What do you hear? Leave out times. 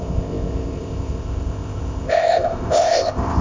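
Steady low rumble of a line of cars and pickup trucks driving past.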